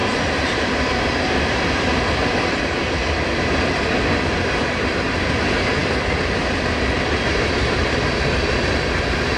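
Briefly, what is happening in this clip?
Freight train cars rolling past on steel rails: a steady, loud rolling noise with high-pitched wheel squeal held throughout.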